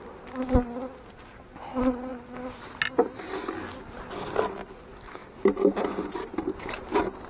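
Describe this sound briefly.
Honey bees buzzing around an opened hive, broken by a string of sharp wooden knocks and clatters as hive boxes are handled and set down.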